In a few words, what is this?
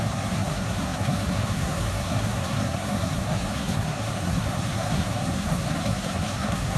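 combine harvester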